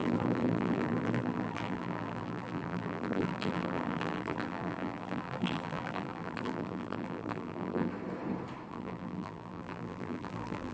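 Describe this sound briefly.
HO scale model train, a diesel locomotive hauling passenger coaches on PIKO track, running with a steady hiss and scattered clicks of the wheels on the rails.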